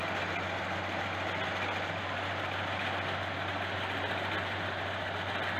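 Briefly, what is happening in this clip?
Crawler corn combine harvester running steadily while shelling corn into sacks: a constant low engine hum under an even rush of noise from its threshing works, unchanging throughout.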